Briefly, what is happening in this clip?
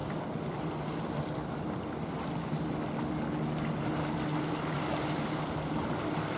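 Small coastal cargo ship passing: a steady low engine drone with a hum, over the wash of water and wind on the microphone.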